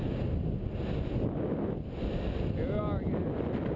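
Heavy wind rushing over the microphone of a camera mounted on a bicycle coasting downhill at speed. A short wavering pitched sound cuts through about two and a half seconds in.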